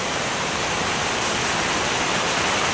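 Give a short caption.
Steady heavy rain falling, heard from inside a tent as an even hiss of water.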